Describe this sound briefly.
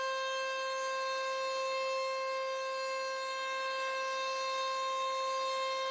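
HOR Super Sirex dual-horn electromechanical warning siren finishing its wind-up.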